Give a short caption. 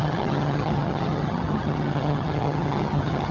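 Class 66 diesel-electric locomotive's two-stroke EMD V12 engine running at low power as it moves slowly, a steady low drone.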